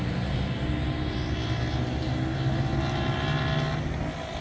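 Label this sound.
vehicle engine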